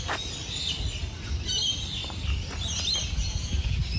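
Small birds chirping in several short bursts of quick, high notes, over a steady low rumble.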